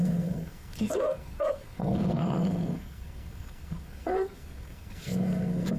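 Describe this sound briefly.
Cats growling and yowling while mating, in low drawn-out calls.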